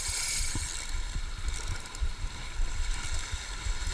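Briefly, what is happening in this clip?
Shimano Stradic 1000HG spinning reel being cranked to retrieve a micro jig: a steady whir from the reel's gears, over a low, uneven rumble.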